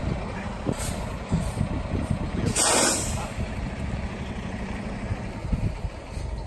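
Semi truck's diesel engine rumbling as the tractor pulls out, with a loud hiss of air brakes lasting under a second about two and a half seconds in.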